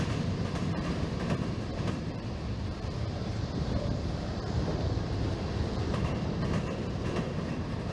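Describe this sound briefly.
Steel wheels of a long freight train's covered hopper cars rolling past, a loud steady rumble with repeated clicks over the rail joints.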